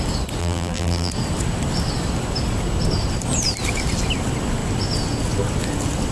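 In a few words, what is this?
birds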